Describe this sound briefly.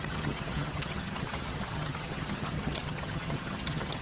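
Steady rain ambience mixed with a crackling wood fireplace: an even hiss with scattered sharp pops.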